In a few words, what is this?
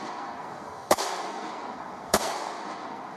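pistol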